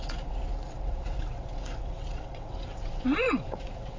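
A person biting and chewing a piece of fried sweet potato, with faint crunching, then a pleased "mm!" about three seconds in.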